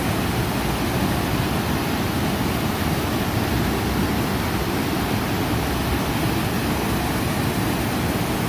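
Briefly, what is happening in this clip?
Small creek waterfall, water cascading over rock ledges into a pool in a steady, unbroken rush.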